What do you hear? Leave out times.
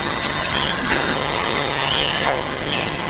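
Car body-assembly line noise: a steady din of industrial robot arms and machinery.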